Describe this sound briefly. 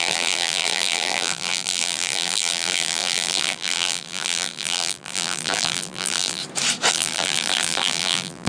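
Spatula stirring and scraping sugar into a wet mixture in a wooden bowl, with many small clicks.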